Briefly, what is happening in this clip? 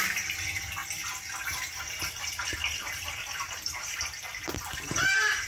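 Water gently moving and trickling in a shallow concrete fish tank, with a few sharp clicks and knocks along the way.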